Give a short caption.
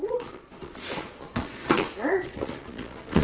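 A large cardboard shipping box being torn open by hand: irregular rips and scrapes as its flaps are pulled and torn apart.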